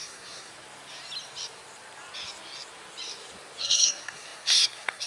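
Birds chirping with short, repeated high calls, then a louder burst of sharp calls about three and a half to four and a half seconds in.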